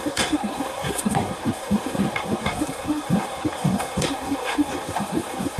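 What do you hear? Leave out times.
Knitting needles clicking and tapping against each other as stitches are worked: a scatter of faint, irregular sharp clicks, a few of them louder.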